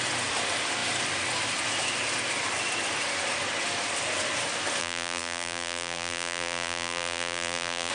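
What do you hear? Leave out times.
Sugar-and-water syrup sizzling and bubbling in a steel wok over a gas flame as it boils on its way to caramel.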